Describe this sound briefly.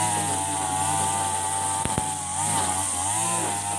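Backpack brush cutter with a Mitsubishi TU33 two-stroke engine running at high speed while cutting tall grass, its pitch wavering up and down as the cutting head takes and sheds load, with a few sharp ticks of debris.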